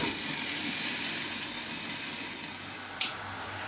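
Breaded patties frying in oil in a frying pan covered with a glass lid: a quiet, muffled sizzle that slowly fades away. A single short click comes about three seconds in.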